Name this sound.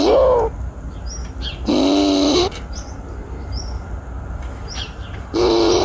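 squirrel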